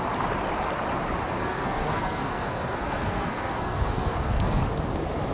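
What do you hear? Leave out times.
Steady rush of flowing river water.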